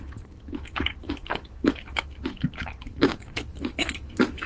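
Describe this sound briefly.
Close-miked biting and chewing of boneless fried chicken in sweet-spicy yangnyeom sauce, a steady stream of crisp crunches and wet mouth sounds.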